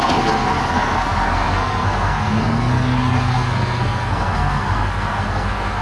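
A car passes close by at the start, over the low, steady running of a Canadian Pacific diesel locomotive moving slowly under power, and a deeper pitched hum joins in about two and a half seconds in.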